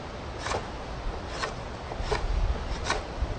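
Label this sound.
knife carving wood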